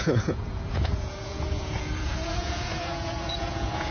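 RG101Pro GPS quadcopter drone's motors humming in flight, the pitch rising slightly about halfway through, over low wind rumble on the microphone.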